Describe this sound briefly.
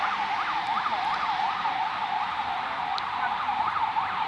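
Emergency-vehicle siren in a fast yelp.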